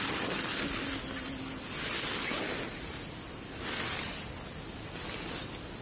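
Steady high-pitched insect chirring, with three soft swells of rustling as a nylon rainfly is pulled over a dome tent and fastened.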